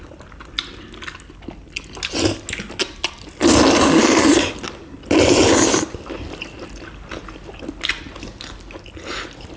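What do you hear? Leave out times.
People chewing and biting into steamed dumplings and spicy noodles close to the microphone: scattered small smacks and crunches, with a few short, louder noisy bursts.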